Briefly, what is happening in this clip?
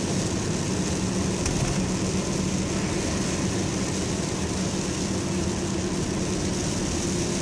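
Steady engine and road noise heard from inside a moving vehicle's cab, with an even hiss of tyres on wet pavement.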